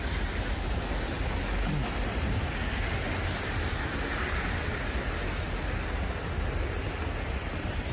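Steady outdoor city-street ambience, an even wash of background noise with wind rumbling on the microphone.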